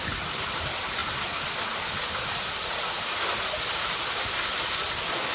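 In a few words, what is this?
rain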